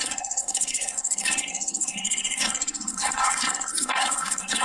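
Outdoor insects chirring in a steady, fast-pulsing high-pitched drone, with birds calling over it in short rising and falling notes. A single brief sharp sound stands out about four seconds in.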